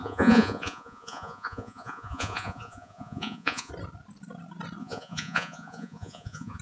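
Close-miked eating of fried noodles: soft wet chewing and slurping with many small clicks of forks against the noodles and plate. One short vocal sound stands out about half a second in.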